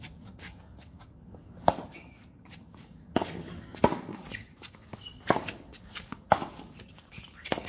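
Solid paddles hitting a plastic ball back and forth in a doubles rally: about eight sharp pops, roughly one a second, starting about one and a half seconds in, with faint shoe scuffs on the court between them.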